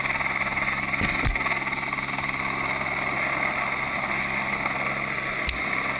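Helicopter running overhead: a steady, even engine and rotor drone heard from the end of a long line beneath it. Two short sharp knocks cut through it, one about a second in and one near the end.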